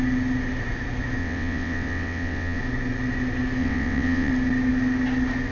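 Steady background machinery hum: a low drone with a thin high whine above it.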